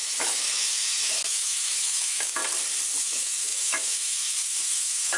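Cubed potatoes and green capsicum sizzling steadily in oil in a non-stick kadai, while a wooden spatula stirs and scrapes through them in several strokes.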